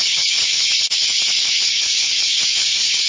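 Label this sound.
cicada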